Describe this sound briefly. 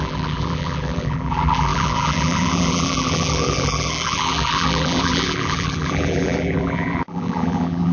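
Drift cars sliding on the skid pad: engines revving up and down in pitch as the throttle is worked, with tyres squealing and skidding. The sound changes abruptly a few times.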